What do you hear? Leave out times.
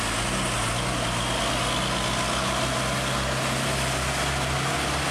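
Heavy diesel trucks passing on a wet road: a low, steady engine drone under the hiss of tyres on wet asphalt.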